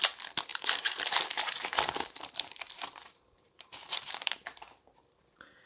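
A trading-card booster pack's foil wrapper crinkling as it is torn open and handled. The dense crackle lasts about three seconds, and a shorter burst comes about four seconds in.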